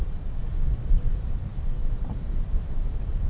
Soundscapes > Urban
AMBSea-Summer Predawn gravel road alongside lagoon, crickets, owl, birdsong, distant traffic 6AM QCF Gulf Shores Alabama Zoom H3VR
Pre-dawn on a Gravel Road near Little Lagoon, Gulf Shores, Alabama. Owls, birds, crickets, wind, distant traffic